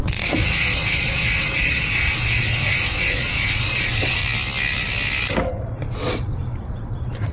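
DT Swiss 240S rear hub's 54-point ratchet freehub buzzing steadily as the wheel is spun, cutting off suddenly about five seconds in.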